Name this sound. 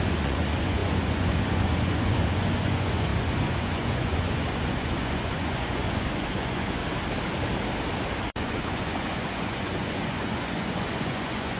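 ambient noise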